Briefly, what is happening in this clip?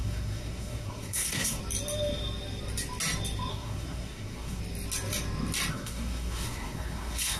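Kitchen knife scraping the scales off a small whole fish: irregular short scratchy scrapes and clicks, some in quick clusters, over a steady low hum.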